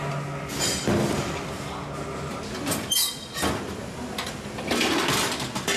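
Stainless steel food pans, a cooking cabinet's pull-out rack and a large stainless pot clattering and scraping as they are handled. There are several sharp metal knocks, one ringing briefly about two and a half seconds in.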